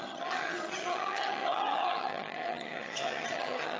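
A basketball being dribbled on a hardwood gym floor, amid steady crowd chatter that echoes in a large gymnasium.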